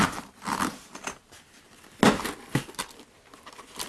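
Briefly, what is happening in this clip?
Zipper of a hard-shell carrying case being drawn open around its edge in several separate pulls.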